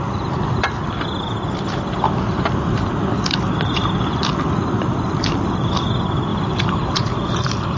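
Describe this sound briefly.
Steady night-time outdoor background hum.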